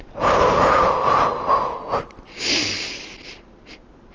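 A woman breathing audibly through a Pilates Hundred: a long breath out in the first two seconds, then a shorter hissing breath about two and a half seconds in.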